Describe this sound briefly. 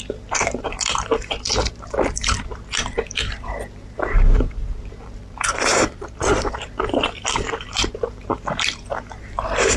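Close-miked eating of sauce-glazed lamb ribs: many quick, wet biting and chewing clicks.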